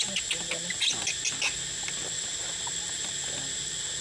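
Infant macaque squeaking in a quick run of short, high-pitched cries, about four or five a second, which stop just under two seconds in.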